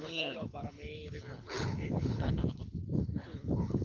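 Several people's voices over wind buffeting the phone's microphone.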